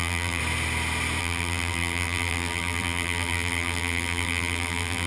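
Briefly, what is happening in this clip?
Steady drone of a light aircraft's engine and propeller, heard from inside the cabin in flight, with a few faint knocks.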